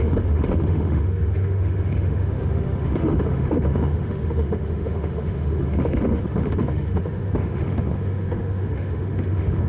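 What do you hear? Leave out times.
Detroit Diesel Series 60 diesel engine of an MCI D4000 coach, heard on board from the rear seats: idling steadily.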